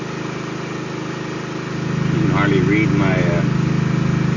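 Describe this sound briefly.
Air compressor running steadily while a large off-road tire is filled through an air chuck on its valve stem.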